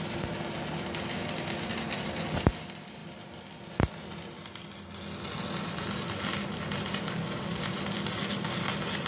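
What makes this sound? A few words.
welding arc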